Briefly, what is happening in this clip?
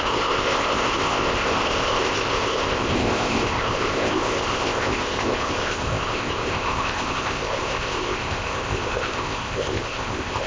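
A dense mass of fish churning and splashing at a pond's surface in a feeding frenzy, a continuous rushing slosh of water.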